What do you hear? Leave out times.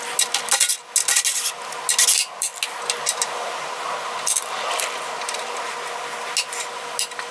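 Metal tools and torque converter parts clinking and knocking against each other as the converter is taken off a Predator 212 engine's crankshaft. Short, irregular metallic clicks and clanks, with a faint steady hum underneath.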